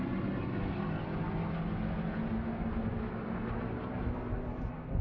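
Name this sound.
race car engine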